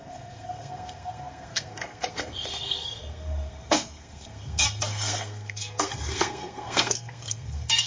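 Steel slotted spoon scraping and knocking against a steel pot as bone-in mutton pieces are stirred and browned in oil. There are irregular sharp clanks, the loudest about four seconds in.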